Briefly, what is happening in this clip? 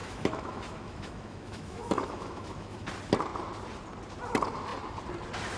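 Tennis rally on a clay court.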